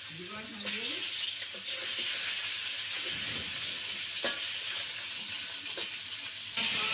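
Pieces of taki (spotted snakehead) fish frying in oil in a steel karahi, sizzling steadily as they are stirred and turned with a metal spatula, with two sharp knocks of the spatula on the pan in the second half.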